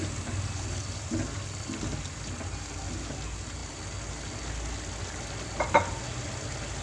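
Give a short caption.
A wooden spatula stirring chicken and potato curry in a ceramic-coated wok, with sharp taps against the pan.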